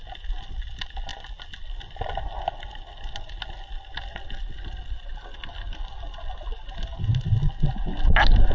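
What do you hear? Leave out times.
Underwater water noise picked up by a camera in its housing as a freediver descends.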